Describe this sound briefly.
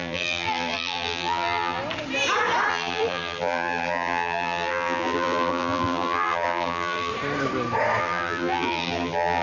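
A dog barking repeatedly in short bursts, over people talking in the background.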